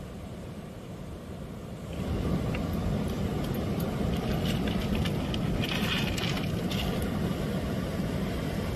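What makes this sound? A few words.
ocean surf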